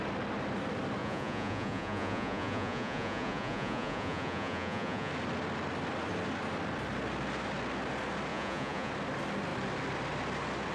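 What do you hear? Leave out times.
Loud, steady industrial noise of a steel melt shop around an electric arc furnace.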